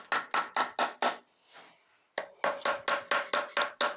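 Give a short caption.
Copper-and-rubber faced mallet knocking the base plate of a Vauxhall F17 gearbox to free it from the case.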